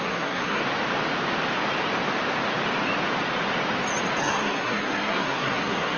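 Steady rushing of a mountain stream, an even unbroken noise at a constant level.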